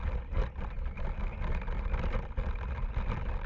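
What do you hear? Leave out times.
Radio-controlled car driving, heard from a camera mounted on the car: its motor runs steadily under constant rattling and knocking from the chassis.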